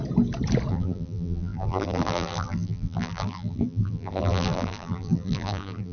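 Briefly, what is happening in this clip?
A duck punt being rowed with a pair of wooden oars.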